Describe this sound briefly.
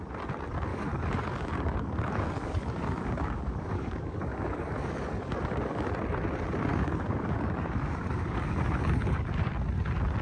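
Motorboat under way: a steady rush of wind buffeting the microphone mixed with water rushing along the hull, swelling louder now and then.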